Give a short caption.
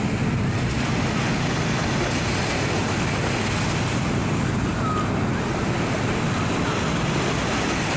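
Small sea waves breaking and washing up a sandy shore.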